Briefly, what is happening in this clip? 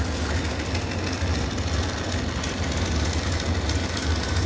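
Bachmann HO scale model diesel locomotive running light along sectional track, its small electric motor and gears giving a steady whir over a low hum. This is its first run after some 30 years boxed, before any break-in.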